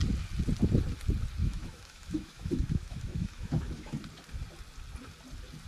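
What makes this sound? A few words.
frying fish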